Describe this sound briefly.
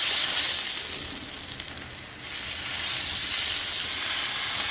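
Thin sama-rice and sago dosa batter sizzling on a very hot tawa as it is ladled on, the hiss swelling and easing several times. The fierce sizzle is the high heat that makes the batter set into a lacy, holed crepe.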